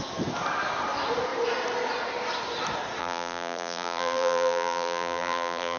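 A dog barking and whining, with two drawn-out whining notes, one about a second in and one near the end, over steady crowd chatter.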